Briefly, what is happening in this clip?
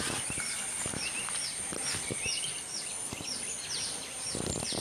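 Garden ambience.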